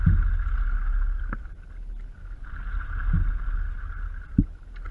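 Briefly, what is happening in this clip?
Stand-up paddleboard paddling on calm water.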